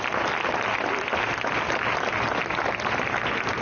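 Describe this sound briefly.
Theatre audience applauding.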